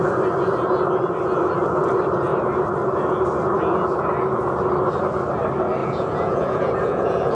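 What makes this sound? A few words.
rocket launch recording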